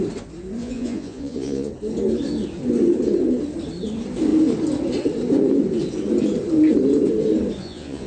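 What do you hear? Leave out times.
Several domestic pigeons cooing over one another, a steady run of low rolling coos without a break.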